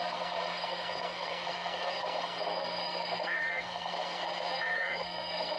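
Midland weather radio's speaker hissing with broadcast static over a low hum, then, from a little past halfway, two short two-tone data bursts about a second and a half apart: the EAS end-of-message code that closes the severe thunderstorm warning broadcast.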